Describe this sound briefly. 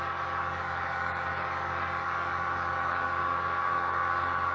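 Paramotor engine and propeller running steadily at high throttle during the climb.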